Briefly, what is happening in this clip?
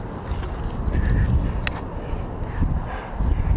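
Rock climbing picked up on a head-mounted camera microphone: an uneven rumble of wind and body movement.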